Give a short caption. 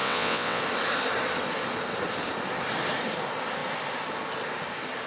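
Airbus A350-900's Rolls-Royce Trent XWB turbofans at taxi power, a steady jet whine and hiss as the airliner rolls past.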